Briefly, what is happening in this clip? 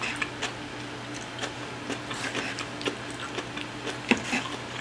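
Close-miked eating sounds: chewing, with scattered small clicks and taps of a metal fork against a wooden plate.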